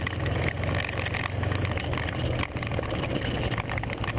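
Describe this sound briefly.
Off-road vehicle engine running steadily on a gravel dirt road, its pitch rising and falling slightly as the throttle changes. A constant rush of wind and tyre noise runs under it.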